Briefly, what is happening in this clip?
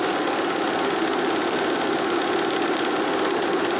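A cine film projector running with a steady mechanical whirr and clatter whose pitch never rises or falls.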